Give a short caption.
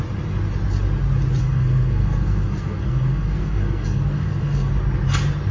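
Steady low rumble with a few faint soft squishes as hands press minced beef onto a wooden skewer.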